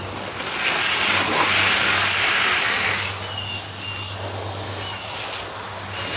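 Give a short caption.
Garden hose spray nozzle showering water onto loose soil in a raised bed.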